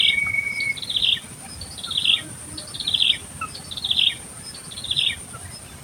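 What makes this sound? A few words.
bird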